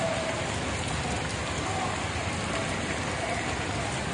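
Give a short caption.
A steady hiss of outdoor background noise with no distinct events, and a few faint short high tones now and then.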